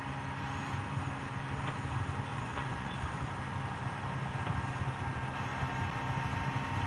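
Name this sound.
motorcycle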